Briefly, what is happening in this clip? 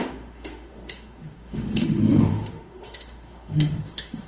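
Metal chopsticks clicking against a plate several times as food is picked up.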